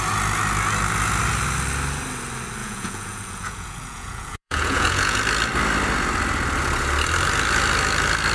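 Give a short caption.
Tractor diesel engines running loudly under the load of a heavily laden sugarcane trolley, the revs rising and falling.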